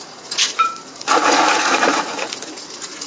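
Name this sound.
coal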